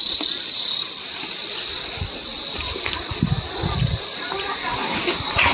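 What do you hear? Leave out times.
Steady high-pitched insect chorus.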